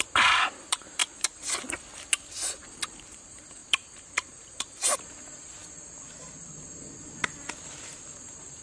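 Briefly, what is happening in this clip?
Insects calling in one steady high tone throughout.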